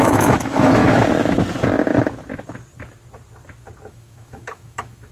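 Rustling and handling noise for about two and a half seconds, then a run of faint small clicks and ticks as a short piece of wire is pushed into the terminals of the car's under-dash diagnostic connector.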